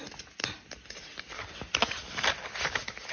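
Paper banknotes and clear plastic binder envelopes rustling and crinkling as they are handled, with scattered light clicks and taps.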